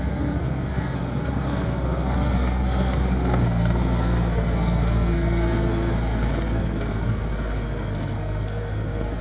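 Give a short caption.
Caterpillar 259D compact track loader's diesel engine running as the machine drives over gravel.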